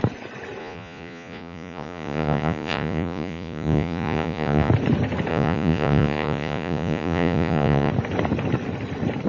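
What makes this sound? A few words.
mountain bike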